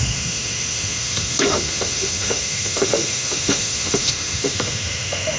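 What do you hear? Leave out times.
Plastic wiring-harness connectors being unplugged by hand from a manlifter truck's main CPU box: scattered small clicks and rattles.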